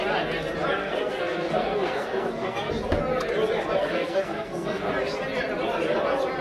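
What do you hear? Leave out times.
Indistinct chatter of many voices in a busy pub, a steady babble with no one voice standing out.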